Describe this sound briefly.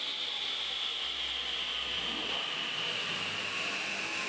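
Old combination table saw and spindle moulder running after being switched on: a high whine that slowly sinks in pitch over a steady rushing noise.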